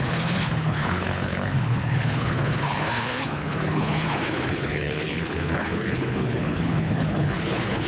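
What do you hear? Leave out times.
An engine running continuously, its pitch rising and falling as the revs change.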